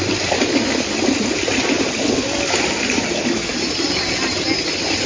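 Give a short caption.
Hot-spring water running over small cascades into the thermal pools, a steady rushing and splashing with no break.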